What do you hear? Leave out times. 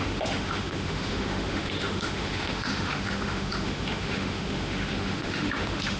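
Close-miked chewing and biting of food, heard as scattered small clicks, over a faint steady hum.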